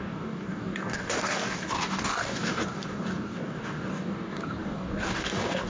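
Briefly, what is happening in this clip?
Steady rushing water with a low hum underneath.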